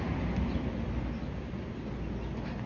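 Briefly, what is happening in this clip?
Stainless-steel wood-gas backpacking stove burning wood pellets, gasifying.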